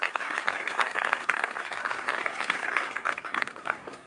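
Audience applauding, the dense clapping thinning and dying away near the end.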